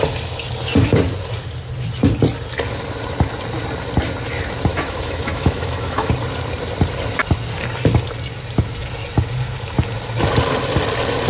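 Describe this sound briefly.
Chicken sizzling and frying in hot oil in a metal cooking pot, with a spatula stirring and scraping, and sharp knocks against the pot at irregular moments.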